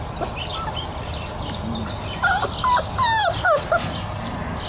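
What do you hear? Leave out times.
Outdoor background with scattered high chirps.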